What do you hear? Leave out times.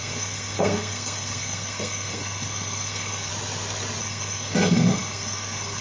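Hot oil sizzling steadily in a steel pot of frying potato fries.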